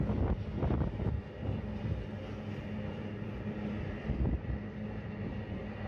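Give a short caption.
Kyotei racing boats' two-stroke outboard engines droning at speed.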